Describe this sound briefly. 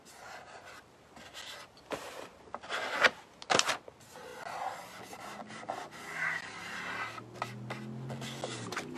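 Plastic card rubbing and scraping over paper glued to a wooden tray, in repeated short strokes that smooth the paper flat.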